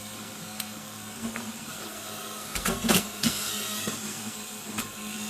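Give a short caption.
Bosch 700 W centrifugal juicer running, its motor humming steadily.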